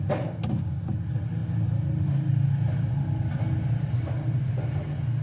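A steady low rumble, like a motor or engine running, with a couple of light knocks about half a second in.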